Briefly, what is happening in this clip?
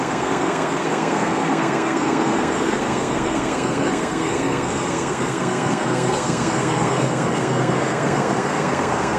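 Automatic wall-plastering machine running steadily as its carriage climbs the mast and spreads cement render onto a brick wall.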